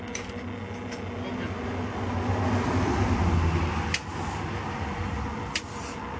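A rushing noise with a low rumble swells over a few seconds, then drops away at a sharp snap about four seconds in, with a second snap about five and a half seconds in: the transformer's fuse coming open as the primary jumper is cut loose.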